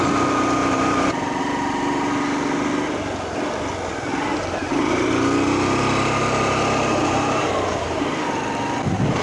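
Small motorcycle engine running at low, steady revs while being ridden gently uphill; its note rises about four and a half seconds in. The clutch is slipping, so the bike cannot be given much throttle on the climb.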